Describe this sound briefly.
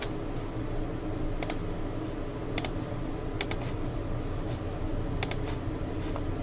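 A handful of sharp, light clicks at irregular intervals over a steady low room hum.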